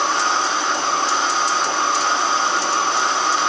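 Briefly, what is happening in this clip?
Microcut BNC-6500 flat-bed lathe turning a large steel workpiece: a steady, loud cutting noise with a constant high-pitched ring and a light crackle of chips.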